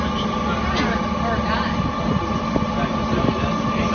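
Steady hum of a submerged submarine's cabin machinery, with indistinct voices of people talking over it.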